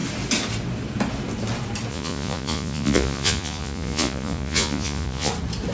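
Light, irregular clicks and taps of steps on wooden stair treads, about two a second.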